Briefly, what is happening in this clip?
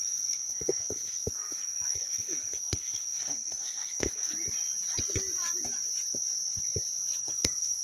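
A football being tapped by bare feet on grass during dribbling.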